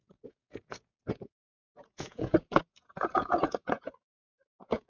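Handling noises from trading cards and their packaging: short taps and scrapes, then a busier stretch of rustling and scraping in the middle, and a last tap near the end.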